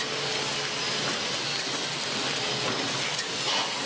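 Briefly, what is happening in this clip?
Flow-wrap packing machine running as it wraps stacks of A4 paper in film.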